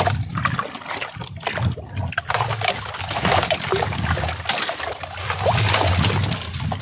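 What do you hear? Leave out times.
Seawater sloshing and splashing around a small boat's hull as a baited longline is paid out overboard by hand, with a low rumble that comes and goes.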